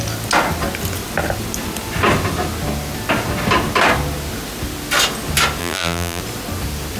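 Irregular light clicks and scrapes of metal parts being handled as a gas oven's new thermocouple is worked into its bracket and its retaining clip fitted, about eight in all, the loudest about three and a half seconds in.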